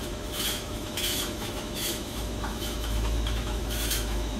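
Handheld twist spiralizer shaving a carrot: short, scratchy scraping strokes about every half second as the carrot is twisted against the blade.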